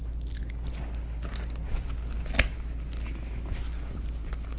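Plastic wrap on a foam meat tray crinkling and rustling as raw chicken drumsticks are handled, with small clicks and one sharper click about halfway through.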